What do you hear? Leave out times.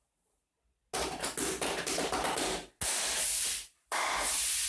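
A bag played as a percussion instrument: rhythmic crumpling, snapping and shaking, with long bursts of hissing crinkle between quick strokes. A few light taps come first.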